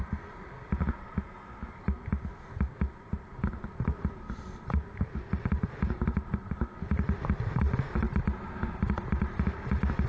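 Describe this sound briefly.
Rattling and knocking from a bicycle ride over rough tarmac, road vibration picked up as a dense stream of small clicks and bumps.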